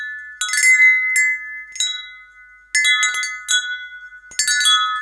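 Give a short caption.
Wind chime tinkling.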